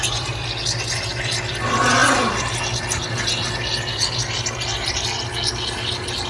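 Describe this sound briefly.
Steady trickle of running water with a low hum underneath, typical of a vivarium's pump-fed water feature.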